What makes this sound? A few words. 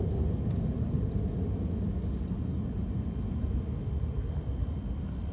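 jet airliner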